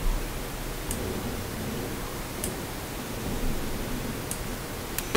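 Five faint clicks of a computer mouse, spread out, with two close together near the end, over faint room hiss.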